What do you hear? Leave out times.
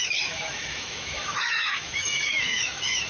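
Parrots calling: a run of short, arched squawks and chatters.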